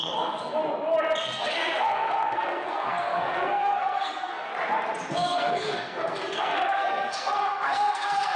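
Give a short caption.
Live sound of a basketball game in a gym.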